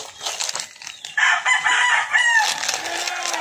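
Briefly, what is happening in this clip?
A rooster crowing.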